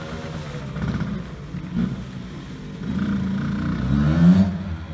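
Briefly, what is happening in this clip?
1988 Cagiva WMX 125's two-stroke single-cylinder engine being ridden.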